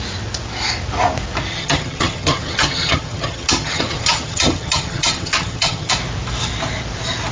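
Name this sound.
utensil on plate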